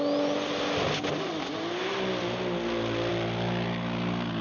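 Big-turbo six-cylinder drag 4x4 launching on sand: a high turbo whistle rises and holds over the engine, a sharp crack about a second in, then the engine pulls hard at a steady note as it runs away down the strip.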